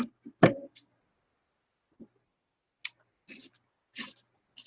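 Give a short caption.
Clicks, taps and light scrapes of paper and a steel ruler being handled and laid on a craft board.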